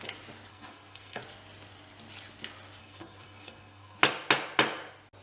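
Wooden spoon stirring thick, cheesy risotto in a saucepan, with soft scraping and small clicks. About four seconds in come three sharp knocks in quick succession, the spoon striking the pot.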